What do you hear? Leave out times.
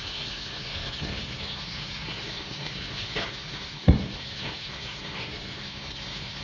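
Snow goose breasts frying in butter in a cast iron pan, a steady sizzle throughout.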